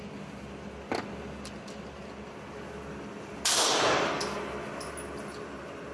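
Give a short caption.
Steady hum of an indoor range's ventilation.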